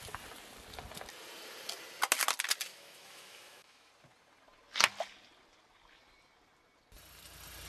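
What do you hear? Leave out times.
A car tyre crushing objects in a run of short clips.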